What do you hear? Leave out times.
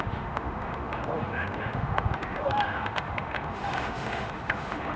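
Distant voices of rugby players and spectators calling across an open pitch.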